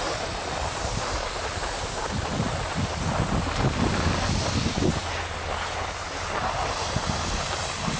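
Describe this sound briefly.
Steady hiss of packed snow under a rider sliding down a groomed ski run, with irregular low rumbles of wind on the microphone.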